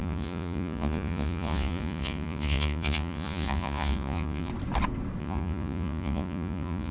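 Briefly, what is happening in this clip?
Typing on a computer keyboard: irregular bursts of key clicks over a faint steady hum.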